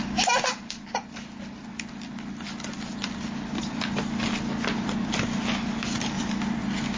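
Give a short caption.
Small clicks and rustles of hands handling flocked toy cat figures and their cardboard display tray, over a steady low hum.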